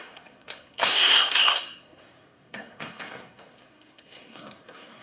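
Impact wrench on a long extension bar, run in one burst of about a second, a little after the start, on an engine-mount bolt; the long bar saps its torque. A few faint clicks and clinks of tools follow.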